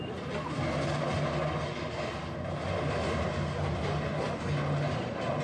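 Toyota FJ Cruiser's engine running as it crawls over a bed of loose steel pipes, the pipes clattering and rattling against each other under its tyres.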